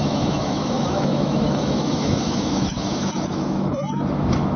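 Duewag GT6-70D/N tram rolling in and braking to a stop at a platform, over a steady low hum. A high hiss lasts about four seconds and then cuts off, with a few short clicks and knocks near its end as the tram comes to rest.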